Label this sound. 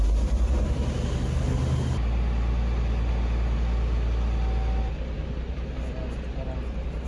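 machinery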